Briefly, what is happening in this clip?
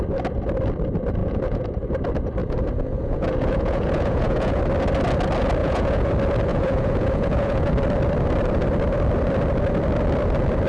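Kolb Mark III ultralight's engine and propeller running steadily as the aircraft taxis, with scattered clicks.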